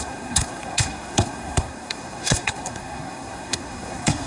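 Hatchet chopping a stick lengthwise against a log to trim it: a run of sharp wooden chops, about eight, irregularly spaced, with a longer pause before the last one near the end.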